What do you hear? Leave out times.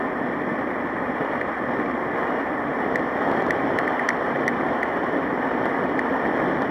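Steady rushing road and wind noise from riding along a paved road.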